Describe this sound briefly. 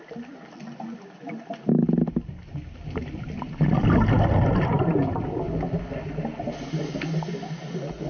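Scuba diver breathing through a regulator underwater.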